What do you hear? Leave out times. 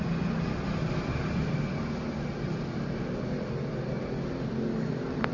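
A steady low mechanical hum, like an engine running.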